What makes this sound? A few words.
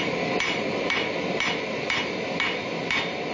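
forging hammer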